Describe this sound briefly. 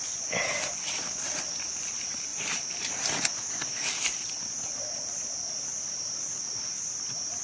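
A steady, high-pitched insect chorus drones without a break. Scattered sharp clicks and knocks of bamboo pieces being handled and fitted together sound over it.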